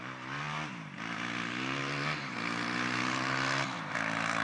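Four-wheeler (ATV) engine pulling away and accelerating through its gears, getting louder as it approaches. The engine pitch climbs, drops at a gear change about a second in, then holds fairly steady with another brief dip near the end.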